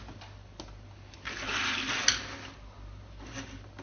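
A computer keyboard slid across a wooden desktop: a scraping shuffle lasting about a second, with a sharp clack as it is set down about two seconds in. A few small clicks right at the start come from a PS2 plug being seated in its socket.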